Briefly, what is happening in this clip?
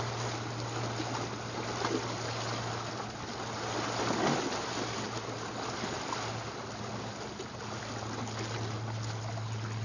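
Steady low drone of a passing cargo ship's diesel engine over wind and washing waves.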